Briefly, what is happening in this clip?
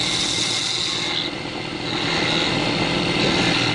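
Wood lathe turning a wooden spindle while a hand-held chisel cuts it: a loud rasping hiss of shavings that swells with each pass of the tool, over a steady high whine.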